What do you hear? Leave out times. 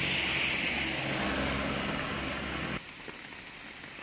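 Cars passing on a rain-soaked road, their tyres hissing through standing water over falling rain.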